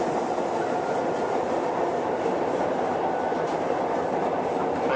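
Running sound inside a motor car of a Sotetsu 7000 series electric train with a Hitachi GTO-VVVF inverter, travelling between stations: a steady rumble of wheels and running gear. A few clacks from the wheels over rail joints come near the end.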